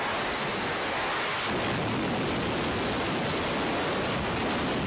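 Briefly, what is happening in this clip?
Wind rushing over the microphone in skydiving freefall, a loud steady rush of noise.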